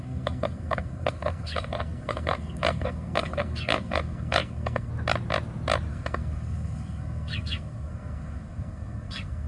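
A bird calling in a quick run of short, sharp notes, about three a second, that stops about six and a half seconds in, followed by a couple of single calls. A low steady hum runs underneath.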